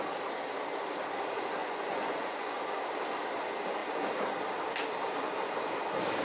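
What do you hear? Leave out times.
Keio 7000 series chopper-controlled electric train heard from inside the car.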